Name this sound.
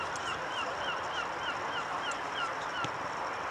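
bird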